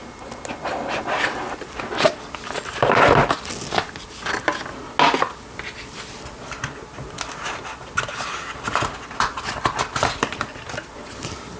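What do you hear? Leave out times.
Hands opening a small cardboard product box and handling its packaging: scraping and rustling, with scattered clicks and sharp knocks.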